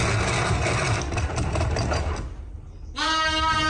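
Milk powder being whisked into milk in a plastic tub: a fast, busy rattling stir that stops about two and a half seconds in. Near the end a lamb bleats once, a long steady call.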